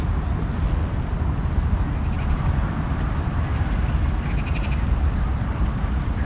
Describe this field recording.
Mitten in der Natur, doch vielfach kultiviert und polyphon genutzt: Das Summen von Insekten, die Schreie von Möwen, Frösche, die quaken, dazu Schritte und Räder über den Kiesweg, Rufe von einem nicht sichtbaren Sportpaltz, in die Idylle klingen Kirchenglocken. Die Glocken, die Rufe, sie verfangen sich in Echos, obwohl das Gelände eher flach scheint, und sie wirken nahe, obwohl ihre Distanz eigentlich gross ist: Nähe und Ferne verweben sich in einer eigentümlichen akustischen Topographie. Art and the City: Jorge Macchi (Limmat, 2012)